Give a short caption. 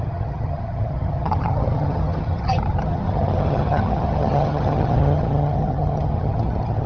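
BMW M Roadster's straight-six engine pulling away.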